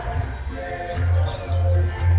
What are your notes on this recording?
over the past six weeks, since the beginning of the lockdown and social distancing regulations, "Brandheide radio" goes on air for 30 minutes form some speakers in one of the gardens. here we are listening to the special street mix from a little further down the road; the birds in some large old trees here seem to enjoy tuning in too...